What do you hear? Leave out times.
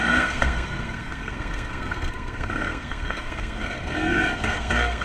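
Single-cylinder dirt bike engine running under load, the throttle opened and closed in short bursts so the revs rise and fall several times. There is some clatter from the bike over rough ground.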